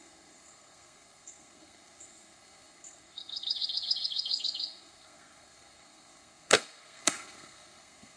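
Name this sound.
bow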